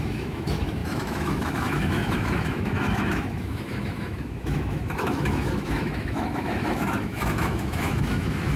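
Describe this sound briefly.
Loaded freight cars rolling slowly over a street grade crossing, their steel wheels rumbling and clattering over the rail joints.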